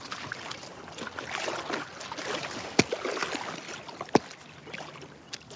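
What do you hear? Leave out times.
Water splashing and trickling around an inflatable rubber boat being paddled.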